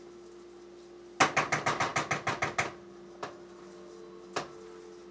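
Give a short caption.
Kitchen knife chopping on a cutting board: scattered knocks.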